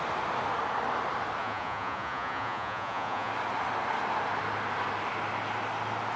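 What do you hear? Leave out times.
The mower's 21 HP Kawasaki engine running steadily at a low, even speed.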